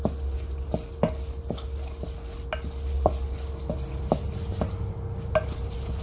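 Wooden spoon stirring a thick ground-pork sausage mixture in a glass mixing bowl, knocking against the glass about twice a second, over a steady low hum.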